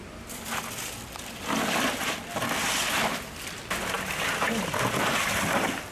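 Crushed ice crunching and rattling in a styrofoam box as gloved hands dig through it and scoop it out, in two long spells starting about two seconds in.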